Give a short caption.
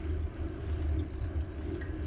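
Wind buffeting the microphone with road and traffic noise on a moving bicycle.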